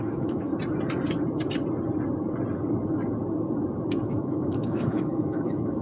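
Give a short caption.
Steady low room hum with scattered small clicks and scratches, made as bent foamboard parts are held pressed together by hand while hot glue sets.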